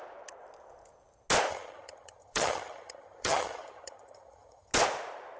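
Canik Rival 9mm pistol fired four times at uneven intervals of about one to one and a half seconds, each shot trailing off in a long echo, with the echo of a previous shot dying away at the start. A small click comes near the end.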